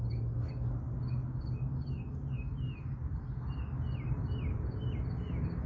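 Small bird chirping: short downward-sliding notes repeating once or twice a second, over a steady low hum.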